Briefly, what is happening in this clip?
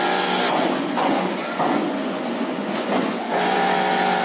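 Automatic twelve-cavity hydraulic fly ash brick machine running through its pressing cycle.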